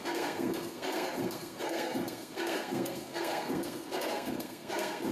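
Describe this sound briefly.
1929 Robey horizontal oil engine running steadily, giving an even, regular beat of sharp mechanical knocks as it turns its large flywheel.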